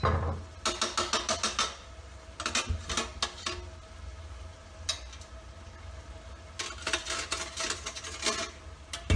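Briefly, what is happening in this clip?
A metal spoon scraping and tapping against a metal box grater in quick strokes, clearing off grated fresh ginger. The strokes come in several short runs with pauses between them.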